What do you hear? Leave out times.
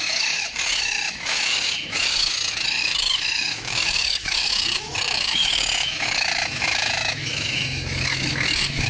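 Many caged small parrots, such as budgerigars and parakeets, chattering and chirping at once in a dense, unbroken twitter.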